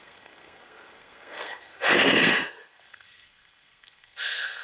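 A person's sharp, noisy burst of breath about two seconds in, after a faint intake of breath, then a shorter, softer burst near the end.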